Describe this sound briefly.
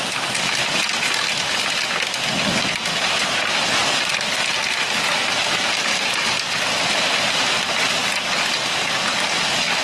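Heavy hail pelting down onto paving and a pool cover: a dense, steady clatter of countless small hits with sharper single strikes standing out all through.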